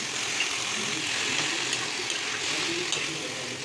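Potatoes and spinach sizzling in a steel kadhai while a metal spoon stirs them: a steady frying hiss with about six sharp clinks of the spoon against the pan.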